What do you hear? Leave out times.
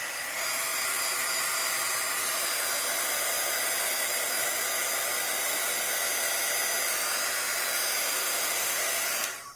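Craft heat tool blowing hot air steadily to dry alcohol ink on a metal embellishment, an even rush of air with a thin steady whine.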